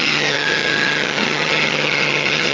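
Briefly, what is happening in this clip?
Ducati DesertX's 937 cc V-twin engine running while the motorcycle is ridden along an off-road track, its pitch rising and falling with the throttle, over steady wind and rolling noise.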